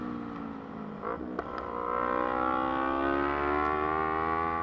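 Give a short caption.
Motorcycle engine under way at speed, its pitch climbing as it pulls and dropping abruptly at several gear changes, with steady wind rush over the onboard camera.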